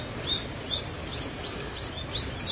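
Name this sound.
small animals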